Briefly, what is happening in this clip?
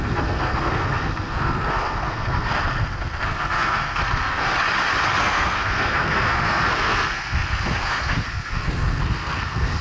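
Wind buffeting a ski-worn camera's microphone, with skis hissing and scraping over groomed snow on a continuous downhill run.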